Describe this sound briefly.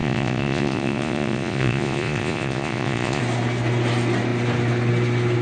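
Electric garage door opener motor humming steadily as it raises a sectional garage door that has just been put back on its tracks and works properly.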